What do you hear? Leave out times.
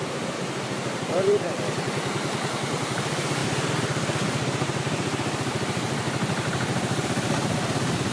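Motorcycle engine running while riding, its firing an even, fast pulse under everything.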